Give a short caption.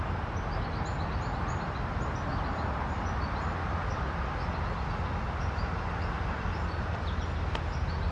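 Distant diesel freight locomotives running as the train slowly approaches, a steady low rumble.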